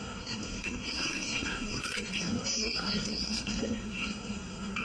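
Small birds chirping faintly: many short, rapid chirps scattered throughout, with a few sharp clicks, the loudest about two seconds in.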